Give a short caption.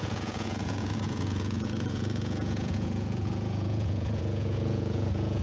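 Small off-road engines of youth quads and dirt bikes running steadily in the pits.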